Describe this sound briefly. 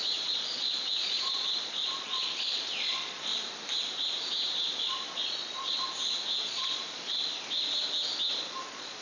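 Forest ambience: a dense, fast-pulsing high-pitched chorus, with a few short falling bird whistles and faint short paired notes now and then.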